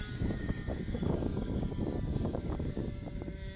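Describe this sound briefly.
Radio-controlled model airplane's .61 glow engine running in flight, its note swinging up and down in pitch as the plane manoeuvres.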